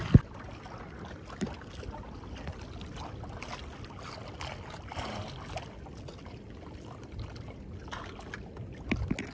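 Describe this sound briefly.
Water lapping and gurgling against the hull of a small wooden outrigger canoe at sea.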